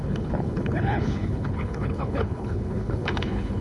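Wind rumbling on the microphone at an outdoor field hockey match, with distant players' shouts about a second in and a few sharp clicks.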